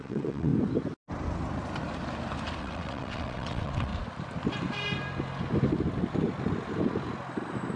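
A short horn toot about four and a half seconds in, over the steady hum of a vehicle engine running. Wind gusts buffet the microphone, and the sound drops out for a moment just before a second in.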